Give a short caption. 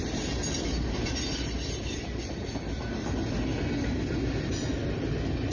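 Empty DODX military flatcars rolling past: a steady rumble of steel wheels on rail, with a high-pitched wheel squeal and scattered clicks as the wheels cross rail joints.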